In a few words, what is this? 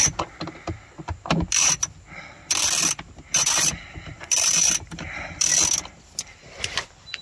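socket ratchet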